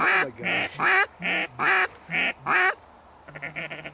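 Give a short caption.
Mallard duck call blown by a hunter.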